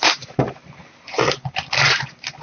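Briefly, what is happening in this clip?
Hockey card boxes and packs handled by hand: irregular crinkles, rustles and light taps of cardboard and plastic wrap.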